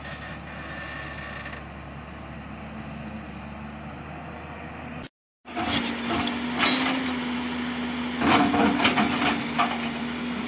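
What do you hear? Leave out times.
JCB tracked excavator working: its diesel engine runs with a steady hum while the bucket scrapes and breaks through stony ground in repeated knocks, cracks and crunches.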